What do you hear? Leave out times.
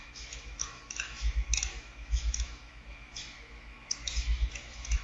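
Computer mouse clicking at irregular intervals, with dull thuds on the desk underneath, as line points are placed in a CAD drawing.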